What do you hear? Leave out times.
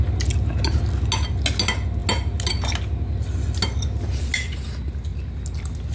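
Fingers scraping and tapping on a ceramic plate, giving scattered light clinks and knocks at irregular moments, over a steady low hum.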